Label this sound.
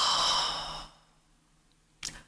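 sigh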